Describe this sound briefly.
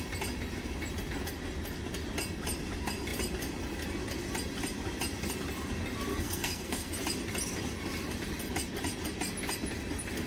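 Freight cars (boxcars, tank cars and covered hoppers) rolling past at close range: a steady low rumble of steel wheels on rail, with rapid clicking and clacking as the wheels cross the rail joints.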